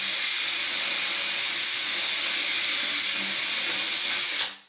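Power drill running steadily with a high motor whine as its bit bores through drywall, cutting off near the end.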